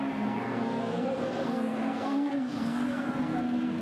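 Several production sedan race cars' engines running hard on a dirt oval, a few engines heard at once with their pitches wavering up and down as the cars power through the turn and onto the straight.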